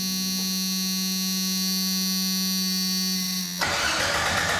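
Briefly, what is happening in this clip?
A few clicks.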